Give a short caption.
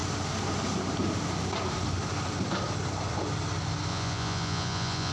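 Isuzu Giga dump truck's diesel engine idling.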